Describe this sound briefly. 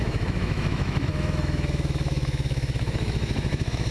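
Suzuki GS500E parallel-twin engine running while the bike is ridden, heard with wind noise rushing over the microphone.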